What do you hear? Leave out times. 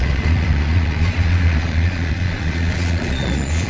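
Freight train passing behind a D146 diesel locomotive.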